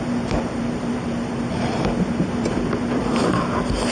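Workbench handling noises from a steel ruler being positioned on a model sheet over a cutting mat: a sharp click about half a second in, a few lighter ticks, and a short scratchy scrape near the end. A steady low hum runs underneath.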